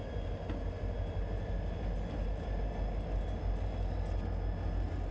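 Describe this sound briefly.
Diesel-electric freight locomotives passing close by at low speed, a steady deep engine rumble throughout.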